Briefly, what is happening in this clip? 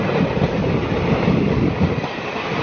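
Indian Railways passenger coaches rolling past at speed, the wheels clattering over the rail joints.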